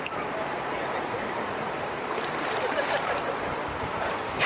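Bottlenose dolphin giving a single high whistle at the very start, sweeping up and then down in pitch. Steady rushing of the pool water follows, with a short burst of noise near the end as the dolphin surfaces by the pool edge.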